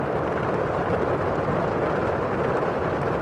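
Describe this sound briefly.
Gentle rain falling steadily, a dense, even hiss with no distinct drops standing out.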